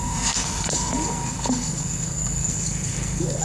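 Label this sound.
ambience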